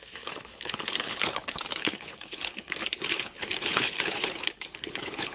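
Scissors snipping through a plastic mailer bag, then the plastic crinkling and rustling as a cardboard shoe box is pulled out of it.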